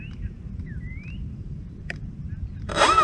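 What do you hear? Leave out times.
Wind rumbling on the microphone, with two faint clicks and two short rising chirps.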